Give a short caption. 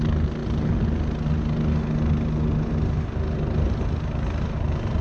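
Helicopter running steadily as it lifts off, a continuous low drone of rotor and engine.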